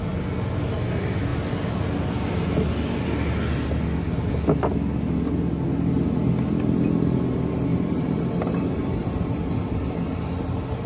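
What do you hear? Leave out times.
Steady low rumble of a busy roadside food stall, with a few sharp clinks of utensils against bowls and the metal noodle pot.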